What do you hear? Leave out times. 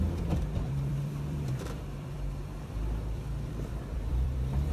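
Jeep Wrangler TJ engine running at low revs while it crawls over rocks, its pitch rising and falling as the throttle is worked. Occasional knocks from the tires and chassis on the rocks.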